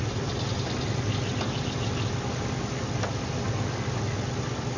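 Car engine idling steadily, a continuous low hum, with a few faint light ticks in the first two seconds.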